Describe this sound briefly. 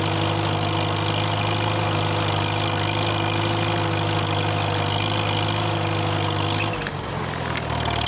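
1951 Farmall H tractor's four-cylinder engine running steadily as the tractor drives along.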